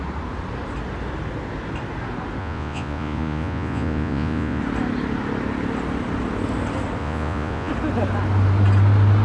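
City street traffic at a busy intersection: a steady wash of passing cars and tyre noise. Near the end a large vehicle's low engine hum swells and becomes the loudest sound.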